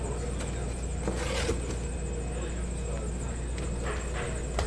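Steady low room hum with faint rustling as a cardboard hobby box of trading cards is handled, and a single sharp knock near the end as the box is set down on the table.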